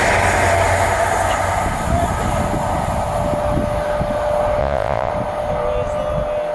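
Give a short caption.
A CrossCountry HST (Class 43 power cars) passing at speed.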